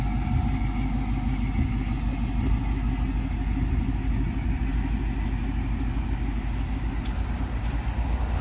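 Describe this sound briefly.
GMC pickup truck's engine running at low speed as the truck pulls away slowly: a steady low rumble with an even pulse.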